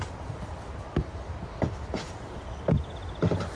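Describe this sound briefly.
Dough balls being set down and pressed onto a floured wooden table: about seven soft thuds at irregular intervals.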